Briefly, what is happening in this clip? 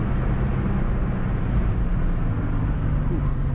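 Nissan 350Z's V6 engine heard from inside the cabin while driving, with road and tyre noise.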